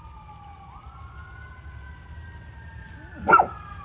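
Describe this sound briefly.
Pit bull howling along with a passing emergency siren: three long howls, each starting high and sliding down in pitch.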